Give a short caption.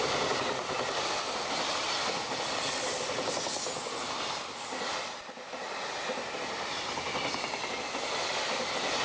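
An EF210 electric locomotive hauling a long container freight train passes at speed.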